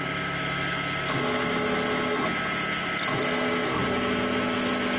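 Servo motor of a CNC router's rotary 4th axis, wired to the X-axis driver, turning the chuck through its reduction gearbox as it is jogged: a steady motor whine that ramps up in pitch at each start, running twice, about one and a half seconds in and again past three seconds.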